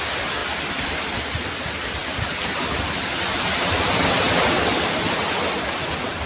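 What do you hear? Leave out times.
Surf washing onto a pebbly beach.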